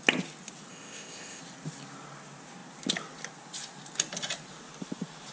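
Short sharp clicks and taps of hydraulic quick-connect couplers being worked loose and handled by gloved hands at a Kubota B2650 tractor's hydraulic outlets. The loudest click comes just after the start, with a few more scattered through.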